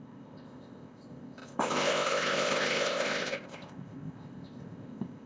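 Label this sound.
sewing machine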